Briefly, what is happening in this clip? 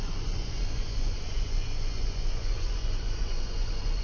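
Mack AMI 12.0-litre diesel engine of a heavy dump truck running steadily at idle, heard from inside the cab as a constant low hum.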